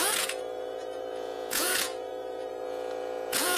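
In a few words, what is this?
impact wrench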